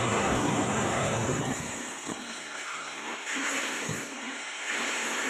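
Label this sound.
angle grinder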